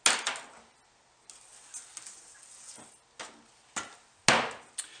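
Objects being picked up off a wooden tabletop and set down: a lighter, a cardboard gauze box and a metal spray-adhesive can. The result is a series of separate sharp knocks and clacks, the loudest about four and a half seconds in.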